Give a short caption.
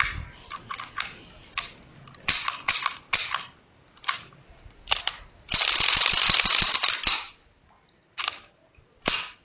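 Sharp metallic clicks and clacks of a Zigana semi-automatic pistol being handled and field-stripped.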